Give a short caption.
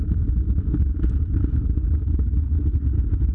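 Luge sled's steel runners sliding at speed down an iced track: a loud, steady rumble with constant fine chatter from the runners and the sled shaking on the ice.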